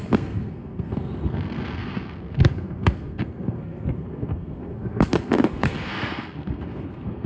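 Aerial fireworks bursting: a pair of sharp bangs at the start, two more about a third of the way in, and a quick run of four a little past halfway, with a crackling hiss trailing after some of the bursts.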